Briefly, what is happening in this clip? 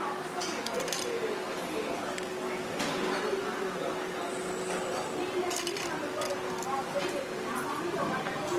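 Indistinct chatter of diners in a busy coffee shop, with scattered clinks of crockery and cutlery, including spoons and small sauce dishes knocking in a stainless steel bowl.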